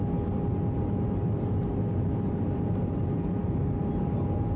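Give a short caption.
Steady jet airliner cabin noise in flight, engine and airflow rumble with two faint steady tones running through it.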